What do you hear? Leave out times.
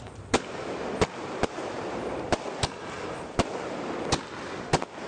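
Multi-colour 30-shot aerial fireworks cake firing.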